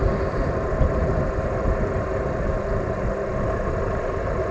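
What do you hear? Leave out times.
Steady rumble of wind and tyre noise from an e-bike riding along an asphalt bike path, with a faint steady whine over it.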